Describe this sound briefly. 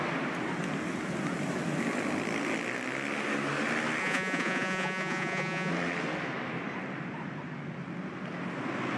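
Flat-track racing motorcycle engines running hard, their pitch rising and falling.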